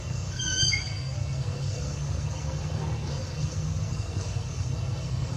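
A young macaque gives a brief high-pitched squeal, with a slight fall in pitch, about half a second in. A steady low rumble runs underneath.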